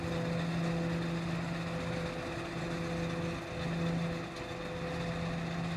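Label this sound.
olive harvester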